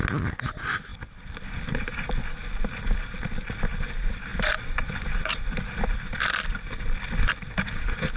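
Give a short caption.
Handling noise from a GoPro HERO3 in its housing strapped to a walking poodle's back: a steady, heavy rumble as the case jostles and rubs with the dog's movement, broken by several sharp knocks and clicks.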